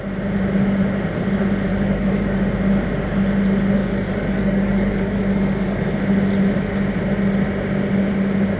Biergarten, Tempelhofer Feld, Berlin - generator hum
the nearby Biergarten is powered by a diesel generator engine. checking the redundant sonic pattern by moving here and there. not exactly exiting, but since the beer garden seems to be established, it's sounds have become part of the soundscape at this spot, so.
(Sony PCM D50, DPA4060)